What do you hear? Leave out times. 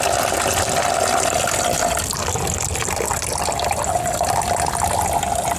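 Engine coolant pouring in a steady stream from a Kubota Bulltra B1-14 tractor's radiator drain and splashing into a plastic basin.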